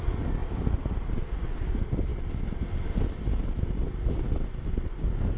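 Steady wind rush buffeting the microphone on a moving Honda PCX125 scooter, with the scooter's running noise underneath as a low rumble.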